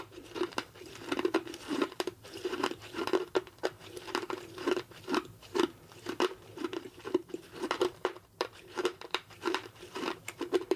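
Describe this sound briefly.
Close-miked chewing of baked red clay from a miniature clay pot.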